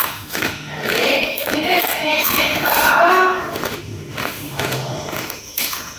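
A raised voice for two or three seconds, with scattered sharp knocks and clicks around it.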